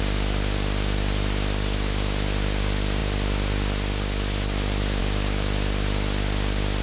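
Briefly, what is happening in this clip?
Steady electrical hum made of many evenly spaced tones, under an even hiss: a camcorder recording with its microphone unplugged, so only the recorder's own noise is heard.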